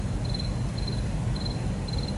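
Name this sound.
cricket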